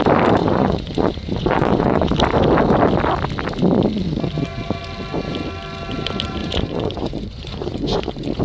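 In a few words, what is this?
wind noise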